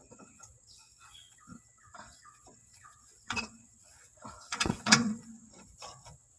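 Scattered light clicks and knocks of a Toyota Hilux's new parking brake cable being handled and pressed into plastic retaining clips on the underbody, with louder clacks about three and a half and five seconds in.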